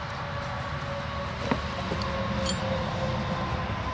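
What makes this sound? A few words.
passing vehicle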